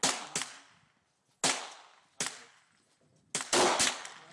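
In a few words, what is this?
revolver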